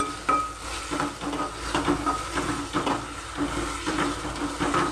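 Steel spoon scraping and knocking against a steel kadhai in quick, irregular strokes while stirring chopped vegetables frying in oil, each knock leaving a short metallic ring, over a light sizzle. The vegetables are being lightly fried, only half-cooked.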